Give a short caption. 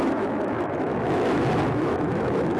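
Sukhoi Su-35 fighter jet's twin turbofan engines, a continuous heavy jet rumble as the aircraft flies overhead.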